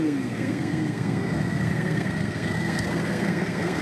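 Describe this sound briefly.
A column of motorcycles riding past with their engines running.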